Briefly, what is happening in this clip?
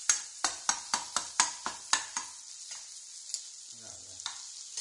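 Chicken frying in a pan with a steady sizzle, while a spoon knocks and scrapes against the pan as it is stirred: a quick run of about eleven strokes.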